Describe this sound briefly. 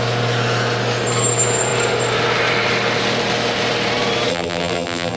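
Electric garage door opener raising a sectional overhead door under normal operation.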